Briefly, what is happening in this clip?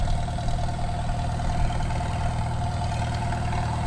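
Farmall H tractor's four-cylinder engine running steadily through a straight-pipe exhaust, heard at a distance as it is driven in road gear.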